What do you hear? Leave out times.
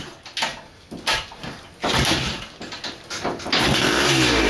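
Yamaha RT3 360 single-cylinder two-stroke motorcycle being kick-started with the choke off: several kicks with short pops.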